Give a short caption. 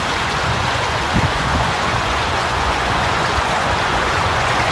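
Water running steadily in a backyard garden pond, a continuous even rush.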